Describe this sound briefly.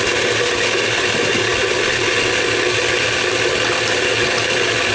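Hobart-built KitchenAid stand mixer running steadily, its beater churning cookie dough of shortening, sugars and eggs in the steel bowl.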